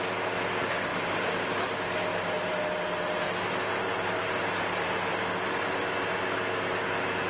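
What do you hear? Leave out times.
Hitachi KMC 520 BTV long-reach demolition excavator's engine and hydraulics running steadily under load, a low drone with several held whining tones that shift in pitch as the arm moves.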